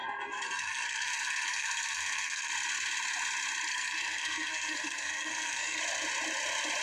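FMWORLD crawler combine harvester running while it cuts rice: a rapid, regular engine pulse under a steady high hiss, growing louder about half a second in.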